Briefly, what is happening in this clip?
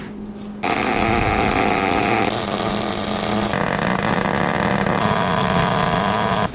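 Arc welding on steel plate.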